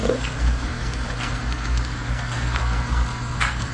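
Model freight train running on the layout: a steady low motor hum, with a few faint clicks from the wheels on the track. The locomotive is running nicely.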